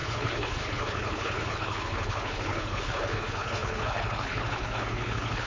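Steady low rumbling background noise with an even hiss above it, no distinct events; it cuts off abruptly at the very end.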